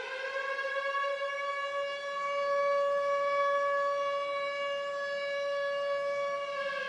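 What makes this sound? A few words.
siren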